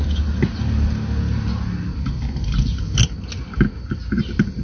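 Plastic suction-cup dash-cam mount handled and worked onto a rear-view mirror stem: rubbing and fumbling with scattered plastic clicks, the loudest a sharp click about three seconds in.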